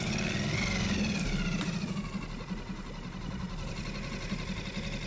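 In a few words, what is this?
outboard motor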